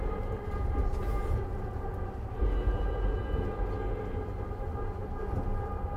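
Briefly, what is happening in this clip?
Uijeongbu LRT light-rail car running, heard from inside the car: a steady low rumble under a layered electric motor whine.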